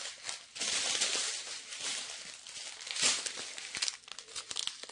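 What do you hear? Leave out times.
Thin clear plastic bags of round resin diamond-painting drills crinkling as a strip of them is lifted and handled.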